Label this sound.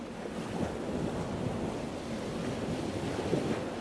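wind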